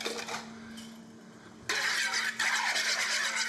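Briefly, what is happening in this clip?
Wire whisk beating a thin soy-sauce dressing in a mixing bowl.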